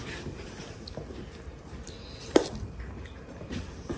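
Cats eating from feeding dishes, a faint low clatter, with one sharp click about two and a half seconds in.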